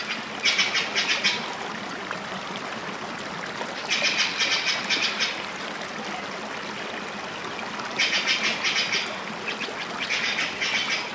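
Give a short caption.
Nature ambience.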